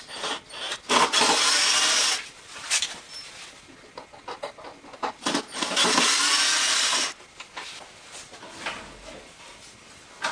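Cordless drill running twice, each time for about a second and a half, backing screws out of a wooden bandsaw frame, with short knocks and clatter of wooden parts between and after.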